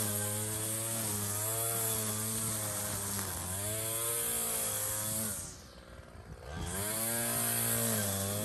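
Rebuilt MTD two-stroke string trimmer engine running at high revs under load while cutting grass, its pitch wavering as the line bites. About five and a half seconds in, the engine note drops away for about a second, then revs back up.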